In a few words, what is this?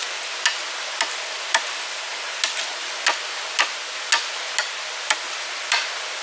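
knocking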